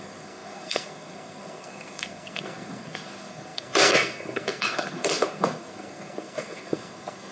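Scattered light clicks and knocks, with a short cluster of tapping and rustling about three and a half seconds in.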